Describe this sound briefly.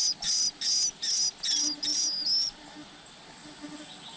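Small songbirds chirping at a nest with begging chicks.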